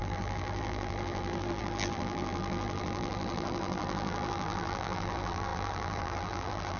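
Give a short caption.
Volvo A25D articulated dump truck's diesel engine running steadily at idle.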